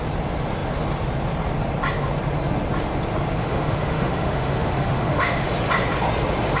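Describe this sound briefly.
Class 09 diesel shunter's engine running steadily.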